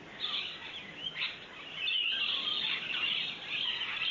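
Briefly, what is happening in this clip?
A flock of rainbow lorikeets feeding in flowering eucalyptus: a dense, unbroken chorus of overlapping shrill chattering and screeching calls.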